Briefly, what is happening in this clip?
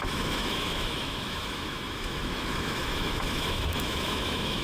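Rushing whitewater of a river rapid heard close up from a kayak, a steady roar of water with repeated surges of splashing as the boat punches through waves.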